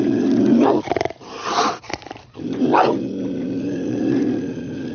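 Cougar growling in long low rumbles, broken by short snarls about a second and one and a half seconds in and a sharper one about two and a half seconds in, then growling on until it stops near the end.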